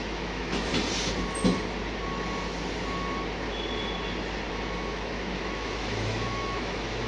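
Heavy truck running with its reversing alarm beeping steadily, a little more than once a second. Near the start and about a second in there are short hisses, and a sharp clank comes just under two seconds in.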